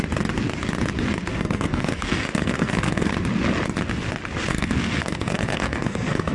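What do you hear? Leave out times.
Aerial fireworks display firing a dense, continuous barrage of shell bursts and reports, with no gaps between them.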